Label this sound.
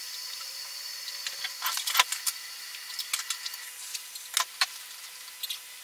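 paintbrush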